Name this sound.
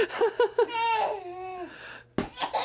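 baby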